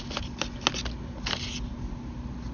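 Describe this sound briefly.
Plastic spoon scooping and pressing through crumbled baked cornstarch chunks in a glass bowl.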